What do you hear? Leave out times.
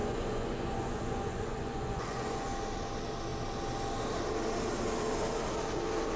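Airbus A220's auxiliary power unit running, supplying air to the cabin: a steady whine over a constant rush of air.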